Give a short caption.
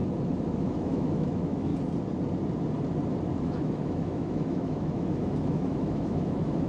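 Jet airliner cabin noise in cruise: engine and airflow noise heard through the fuselage as a loud, steady, low drone.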